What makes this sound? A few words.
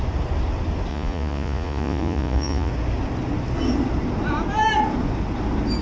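outdoor ambience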